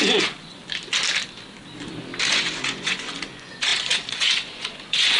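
Crinkling and crunching of plastic sacking and broken debris being handled, in short irregular bursts about once a second.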